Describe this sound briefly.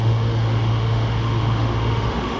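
Nishitetsu 3000 series electric train pulling away from a platform: a steady low hum while it stands.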